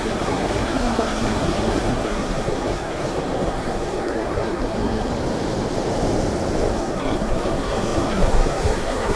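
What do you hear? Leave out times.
Sea waves washing steadily on a beach.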